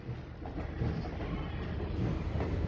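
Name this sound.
diesel locomotive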